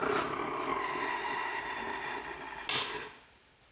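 Homemade propane burner running, a steady rushing hiss of the flame with a faint tone in it that slowly weakens. A single sharp click comes about three seconds in, and the sound then cuts off.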